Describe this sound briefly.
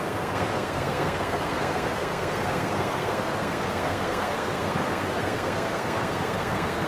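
Waterfall cascading over rock ledges: a steady, even rush of falling water.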